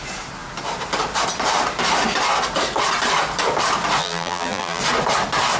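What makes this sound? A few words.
palette knife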